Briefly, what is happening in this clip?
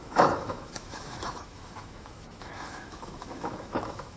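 Hands working under a car's side sill, making scrapes, rustles and small clicks.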